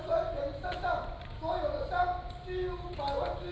台東火車站, Taiwan - In the station
In the station
Taitung County, Taiwan